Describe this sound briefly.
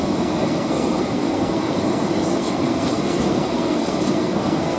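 Steady rumble of a passenger train car heard from inside as the train rolls into the station on arrival.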